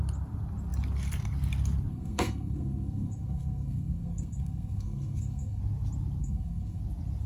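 Scattered small clicks and rattles of tree-climbing gear being handled at the trunk, with one sharper click about two and a half seconds in, over a low steady rumble.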